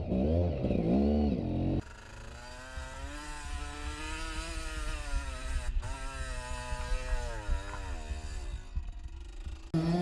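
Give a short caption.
Two-stroke enduro dirt bike engines revving hard and dropping back over and over, the pitch rising and falling as the throttle is worked on a steep climb.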